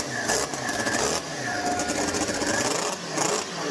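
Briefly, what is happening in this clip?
Turbocharged Yamaha Apex snowmobile four-cylinder engine running on an open test frame.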